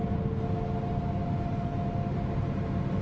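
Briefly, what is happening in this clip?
Mercedes-Benz O 405 G articulated bus under way, its diesel engine and drivetrain running with a steady low rumble.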